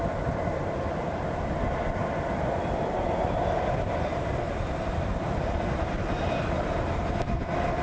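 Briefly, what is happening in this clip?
Diesel freight train running across a viaduct with a steady low rumble.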